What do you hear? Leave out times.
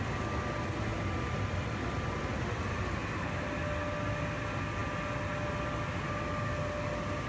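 CNC fabric cutting table running while cutting marine canvas: a steady mechanical hum and rush of air, with a thin whine from the moving gantry that comes and goes.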